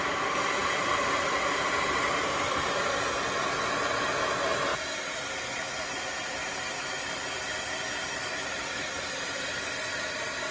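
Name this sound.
hair dryer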